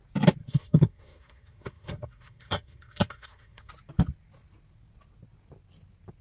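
Tabletop handling noises as fabric, cardboard and thin wire are worked by hand: a string of sharp knocks and taps with light rustling in between, thinning out after about four and a half seconds.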